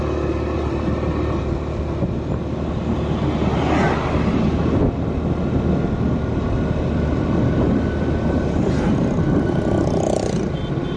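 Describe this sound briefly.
Motor vehicle engine running steadily with road noise while driving.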